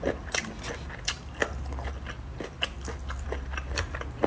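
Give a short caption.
Close-miked chewing and biting of boneless chicken feet in chili sauce: a steady run of wet, crunchy bites and mouth clicks.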